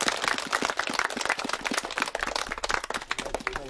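A crowd clapping: a dense, irregular patter of many hand claps.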